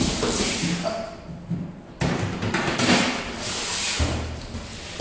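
Unboxing handling noise: a cardboard box scraping and rustling, and a metal tool carrying case being set down on a hard floor, with a sudden knock about two seconds in and a dull thump about four seconds in.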